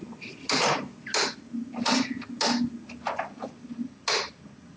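A series of sharp, unevenly spaced clicks and ticks, about eight in all, with a faint low hum under them around the middle.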